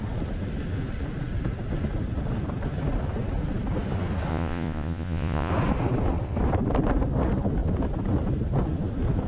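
Wind buffeting the microphone of a rider moving fast on an electric unicycle, a steady low rumble of wind noise. About halfway through a stronger gust rushes in, followed by scattered knocks and rustles.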